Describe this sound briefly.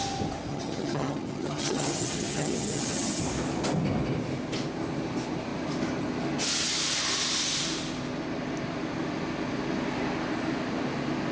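Stockholm Metro C14 train standing at a station with a steady hum, broken by three short hisses of air and a few sharp clunks.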